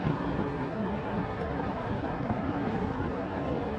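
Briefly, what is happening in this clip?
Steady road and engine noise of a car driving along a highway.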